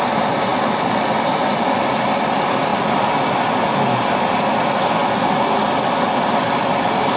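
Steady, even roar of a busy commercial kitchen, with no breaks or strikes, while a masala gravy cooks.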